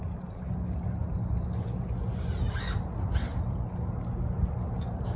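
Outdoor ambience: a steady low rumble on the microphone, with two brief rustles about two and a half seconds in.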